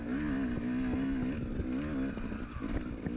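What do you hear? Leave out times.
Dirt bike engine being ridden under changing throttle, its pitch rising and falling continually.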